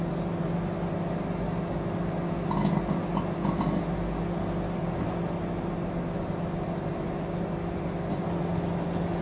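Microwave oven running with a shorted metal halide lamp inside, a steady low hum throughout with a few faint ticks about two and a half to three and a half seconds in.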